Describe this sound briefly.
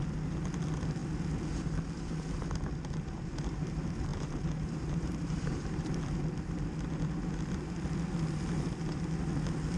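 Steady rumble of road-bike riding at race speed: wind buffeting the microphone and tyres rolling on rough asphalt, with no distinct events.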